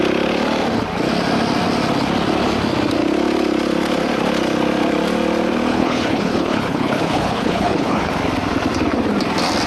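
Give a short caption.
Dirt bike engine running under way on a trail ride.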